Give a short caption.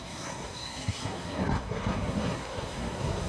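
Southeastern Class 375 electric multiple unit running past along the platform: a steady clickety-clack of its wheels over rail joints.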